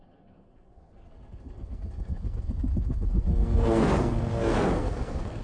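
Helicopter rotors chopping, growing louder as the helicopters approach. The loudest pass comes about three and a half to four and a half seconds in, its pitch falling as it goes by.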